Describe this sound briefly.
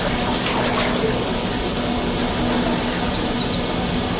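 Outdoor pondside ambience.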